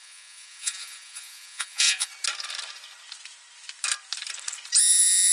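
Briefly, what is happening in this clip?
Light clicks and knocks of handling a steel rod at a milling vise.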